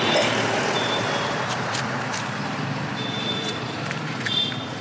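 Street traffic going past: a steady wash of engine and tyre noise from passing vehicles.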